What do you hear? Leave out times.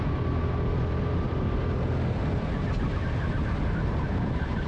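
SODI RT10 rental kart's single-cylinder four-stroke engine running at racing speed from the driver's seat, its pitch rising and falling gently through the corners, over a steady rush of wind on the onboard microphone.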